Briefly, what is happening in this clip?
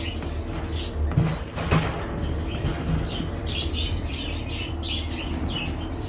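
A cage of finches, Gouldian finches among them, chirping and twittering without a break. Now and then there is a brief flutter of wings.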